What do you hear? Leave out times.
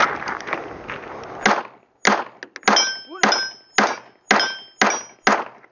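Semi-automatic pistol fired in a rapid string.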